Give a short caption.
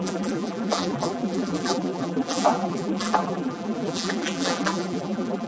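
Pink Pantene-shampoo slime being squeezed, folded and stretched by hand, giving off irregular sharp clicks and pops as air pockets burst.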